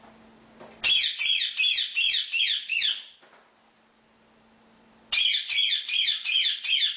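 Indian ringneck parakeet screeching in two loud bursts of rapid calls, each about two seconds long with some seven notes that each fall in pitch; the second burst comes a couple of seconds after the first.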